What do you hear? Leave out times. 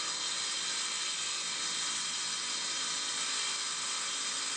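Table saw running steadily, its circular blade cutting through a block of dark hardwood.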